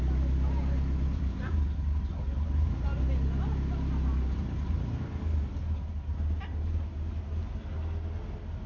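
A motor vehicle's engine running steadily with a low hum, strongest in the first half and fading over the last few seconds. Faint voices murmur underneath.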